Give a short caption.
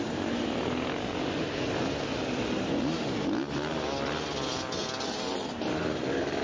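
Several enduro dirt bikes revving hard together as they spin their rear wheels in snow, with engine pitch rising and falling as the riders work the throttle.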